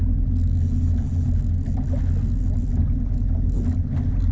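A fishing boat's motor running steadily, a low even hum.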